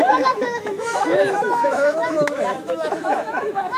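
Many children's and onlookers' voices chattering and calling out over one another, with a brief sharp click about two and a half seconds in.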